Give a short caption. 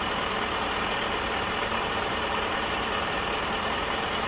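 Heavy diesel engine running steadily at idle, with a few short knocks.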